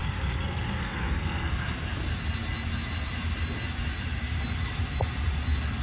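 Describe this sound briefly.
N scale model autorack freight cars rolling past on the track: a steady low rumble of wheels on rail, with a thin high wheel squeal that comes and goes in short, regular pulses.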